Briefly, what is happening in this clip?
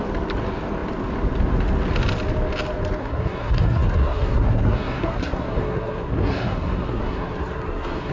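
Wind buffeting a head-mounted action camera's microphone on a moving bicycle, over steady street and road noise.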